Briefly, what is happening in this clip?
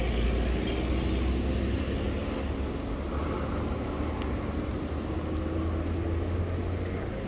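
Road traffic: a motor vehicle engine's steady low hum over road noise, slowly fading.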